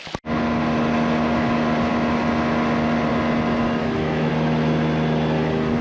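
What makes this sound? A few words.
boat motor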